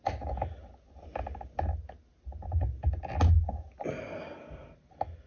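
Irregular clicks and dull knocks of tools and parts being handled while working the old power cord free from a guitar amp, with a scraping rustle about four seconds in.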